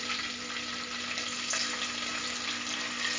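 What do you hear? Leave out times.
Chopped onion, ginger, garlic and green chilli frying in hot ghee in an aluminium pot.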